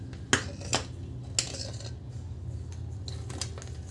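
Handling of hand tools and a soldering iron on a hard worktop: a handful of short, sharp clicks and knocks spread through, over a steady low hum.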